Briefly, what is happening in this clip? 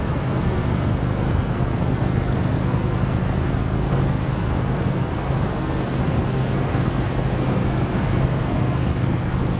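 Motorcycle engine running steadily at road speed, with wind rushing over the microphone.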